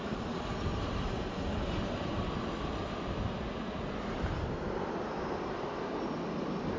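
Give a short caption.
Steady rush of breaking surf and wind buffeting the microphone, with the faint high whine of a DJI quadcopter drone's propellers as it flies out over the water.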